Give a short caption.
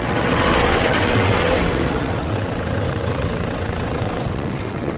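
A van's engine running as it moves forward.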